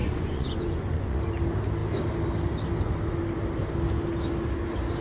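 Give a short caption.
Outdoor background: a steady low hum over a rumble, with small birds chirping now and then.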